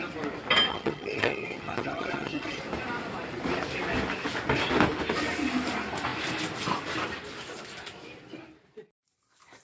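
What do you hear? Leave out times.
Two dogs play-fighting, with dog play noises and scuffling.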